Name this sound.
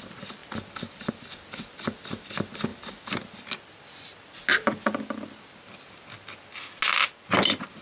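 cast iron parts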